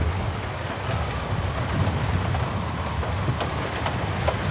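Wind-driven hurricane rain: a steady hiss with a low rumble of wind underneath, the hiss swelling near the end.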